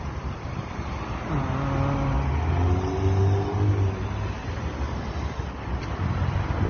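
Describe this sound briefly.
City road traffic with cars passing, mixed with wind rumbling and buffeting on the phone's microphone.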